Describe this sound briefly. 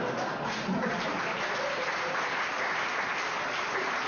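A theatre audience applauding steadily.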